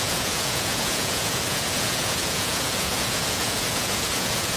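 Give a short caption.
Kapuzbaşı waterfall rushing steadily: an unbroken hiss of falling water, strongest in the high range, with no change in level.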